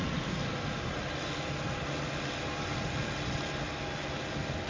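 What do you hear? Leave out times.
Kubota 95 diesel engine of a tracked rotary tiller running steadily under working load as the tiller churns through wet paddy mud.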